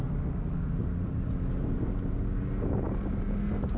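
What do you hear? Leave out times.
In-cabin sound of a Chevy Sonic's 1.4-litre turbocharged four-cylinder pulling under throttle.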